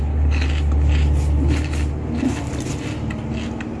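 Crunchy cassava-starch puffs (biscoito de polvilho) being chewed: faint, irregular crunches over a steady low hum.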